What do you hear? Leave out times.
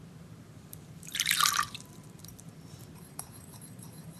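Water poured into a clear glass bowl in one short splash.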